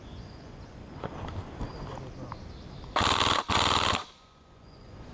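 Airsoft rifle firing two short bursts on full auto, about three seconds in, each under half a second with a brief gap between them. The rapid shots are very loud.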